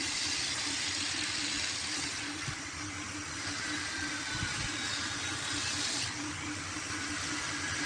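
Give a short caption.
Angle grinder fitted with a sanding disc, running against a wooden vase spinning on a wood lathe. The motors give a steady hum under a loud, continuous abrasive hiss that swells and eases in places as the pad works the surface.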